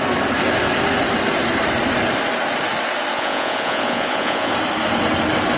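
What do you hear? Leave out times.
John Deere tractor engine running steadily under load while pulling a John Deere 592 round baler.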